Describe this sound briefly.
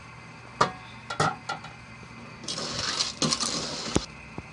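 Metal ladle stirring snails in their shells in an aluminium pot of coconut milk. First come a few sharp clinks.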